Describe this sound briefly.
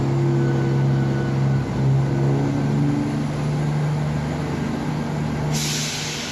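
East Midlands Railway Class 170 Turbostar diesel multiple unit departing from the platform.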